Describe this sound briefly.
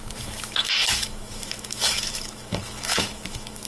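Hands stretching, poking and folding a thick Daiso clay slime with green beads mixed in, making irregular sticky crackles and small pops as the slime pulls apart and folds over.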